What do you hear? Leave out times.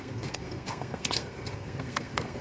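Hands handling a tied crab and pulling at the black plastic strips that bind it: a string of scattered sharp clicks and crinkles.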